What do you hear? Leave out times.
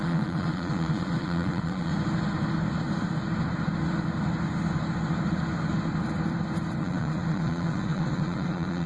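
John Deere combine running steadily while harvesting soybeans: an even engine drone with a constant low hum and no change in pitch.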